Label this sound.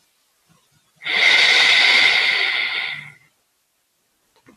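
breathing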